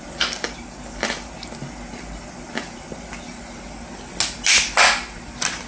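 Freeze-dried watermelon gummy candy crunching as it is chewed: scattered sharp, crisp crackles, with a louder run of them about four seconds in.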